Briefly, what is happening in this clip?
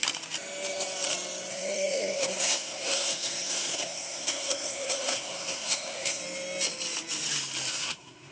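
Breville centrifugal juicer's motor running at its top, hard-vegetable speed, its pitch wavering under load as celery stalks are pushed down the chute and shredded, with crunching and clicks.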